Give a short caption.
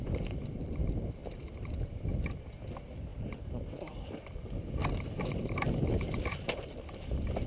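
Footsteps over dry leaves, twigs and gravel while walking, under a low uneven rumble of wind and rubbing on the body-worn camera's microphone.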